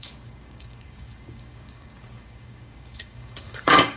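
Small metallic clicks and scrapes of pliers bending a steel paper clip straight, with a pair of sharp clicks at the start and a louder, brief noise near the end.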